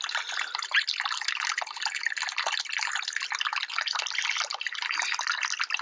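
Small creek running steadily, water trickling and dripping.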